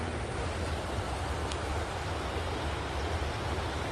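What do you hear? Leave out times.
Steady rushing of a flowing stream, with a low rumble underneath.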